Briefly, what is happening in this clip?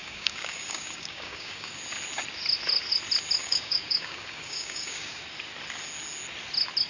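Crickets chirping.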